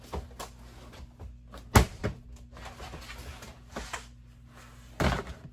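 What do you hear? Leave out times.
Plastic storage bins being handled and shifted: a string of knocks and thunks as lids and boxes bump together.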